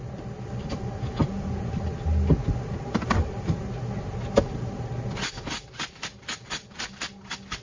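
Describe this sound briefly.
Clicks and metallic taps of hand tools and bolts on a steel torque plate bolted to a small-block Ford V8 block, over a steady low machine hum.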